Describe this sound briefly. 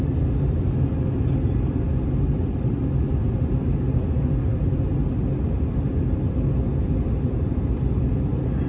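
Steady low rumble of a jet airliner's engine and airflow noise, heard inside the passenger cabin in flight, with a faint steady hum on top.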